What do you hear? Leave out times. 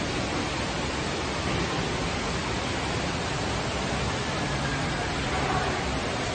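Steady rushing background noise with a faint murmur of distant voices: indoor shopping-centre ambience.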